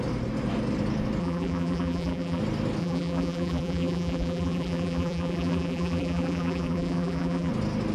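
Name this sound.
lathe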